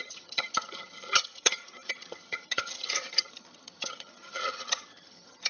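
Cooked pasta being worked out of a metal pot into a glass baking dish: irregular clicks and taps of the utensil against the pot, with a few soft, wet slithering sounds as the noodles slide out.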